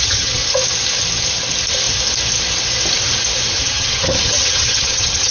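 Julienned ginger hitting hot oil in a pot and sizzling steadily, the sizzle starting suddenly as it lands. A couple of light knocks from the spatula against the pot near the end.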